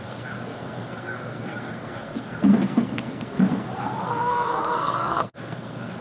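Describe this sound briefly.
Two dull knocks.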